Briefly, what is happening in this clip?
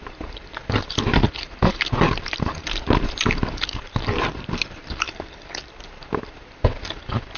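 Close-miked eating sounds: irregular crunchy bites and chewing of fried chicken and raw lalapan vegetables (young eggplant) eaten by hand.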